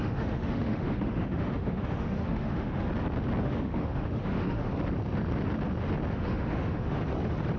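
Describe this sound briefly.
Motorcycle riding at road speed: steady wind rush on the microphone over the engine's running.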